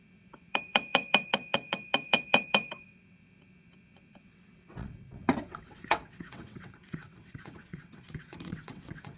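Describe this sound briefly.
Handling noises: irregular clinks, knocks and scrapes.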